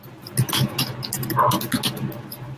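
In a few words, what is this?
computer keyboard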